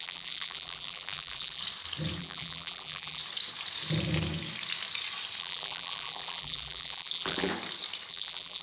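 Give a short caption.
Marinated quail pieces deep-frying in hot oil in a kadai: a steady dense crackle and sizzle.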